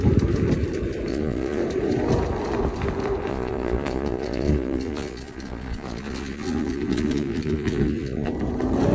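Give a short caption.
KingSong S22 electric unicycle ridden over a dirt trail: wind on the microphone and tyre rumble, with a motor whine that rises and falls with speed. Small knocks as it rolls over bumps.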